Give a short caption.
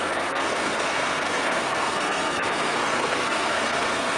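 New Holland CR combine's engine running steadily at idle while the hydraulic reverser ratchets the rotor backwards to unplug it.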